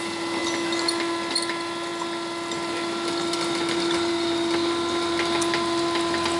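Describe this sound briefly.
IHI mini excavator running under load: its engine and hydraulics make a steady whine that shifts pitch a couple of times as the boom and bucket are worked. A few sharp knocks of the bucket against stones and earth come through it.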